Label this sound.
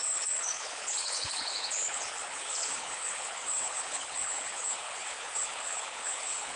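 bird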